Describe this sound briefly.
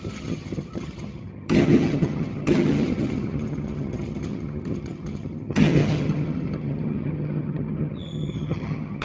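Aerial firework shells bursting in a public display.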